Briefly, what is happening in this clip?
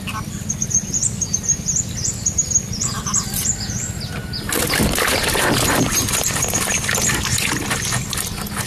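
Birds chirping now and then over a low steady rumble, with a few brief knocks and rustles from a fishing net and trap being handled in a small wooden canoe.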